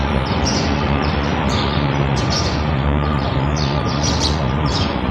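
Small birds chirping, many short high chirps one after another, over a steady background hiss of open-air ambience.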